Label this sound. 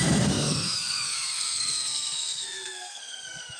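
cordless drill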